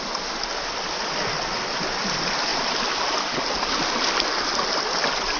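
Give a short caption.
Small sea waves lapping and washing over sand and rocks at the water's edge, heard close up: a steady rush of water that grows slowly louder.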